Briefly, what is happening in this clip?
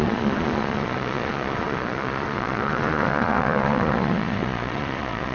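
Bulldozer's diesel engine running.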